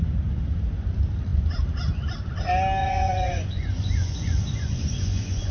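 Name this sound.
sheep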